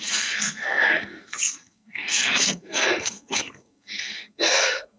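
Hard, rapid breathing of a person straining through sandbag front squats: a string of short, hissing breaths in and out with brief pauses between them.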